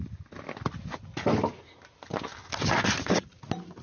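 Footsteps crunching on gravel in irregular scuffs, mixed with rustling from the phone being handled; the loudest crunching comes about three seconds in.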